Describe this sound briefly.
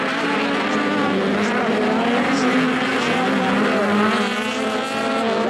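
Several Volkswagen Beetle-based autocross cars with air-cooled flat-four engines racing together on dirt. Their engines rev up and down continually, the pitches of the different cars rising and falling over one another.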